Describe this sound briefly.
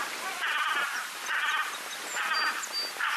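Birds calling.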